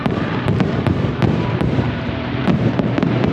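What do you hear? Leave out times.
Aerial fireworks show.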